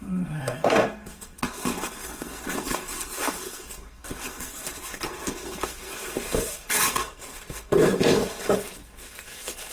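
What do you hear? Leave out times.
Cardboard packaging being opened and handled by hand.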